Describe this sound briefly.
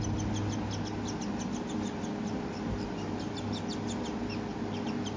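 A black downy baby bird peeping: a rapid, continuous string of short, high-pitched peeps, with a steady low hum underneath.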